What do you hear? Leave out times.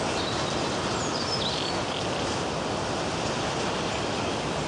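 Steady wind noise.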